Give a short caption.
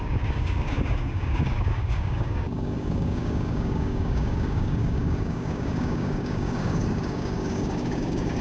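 A freight train rumbling and clattering on the steel railway bridge alongside, mixed with a Simson moped's two-stroke engine running.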